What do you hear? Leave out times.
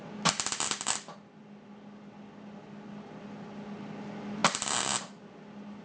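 Stick (arc) welding.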